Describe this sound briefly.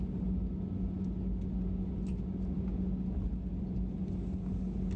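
Cabin noise inside an Airbus A320 rolling on the ground just after landing, ground spoilers still raised: a steady low drone over a deep rumble from the engines and wheels. A few faint clicks and rattles come through.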